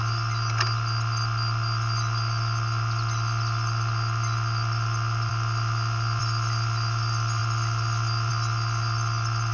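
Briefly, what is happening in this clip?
Steady low hum of a JCB telehandler running, heard inside its cab, unchanging.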